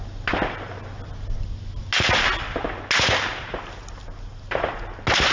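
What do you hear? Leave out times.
Gunfire: about a dozen separate shots and short bursts of rapid automatic fire, each with an echoing tail.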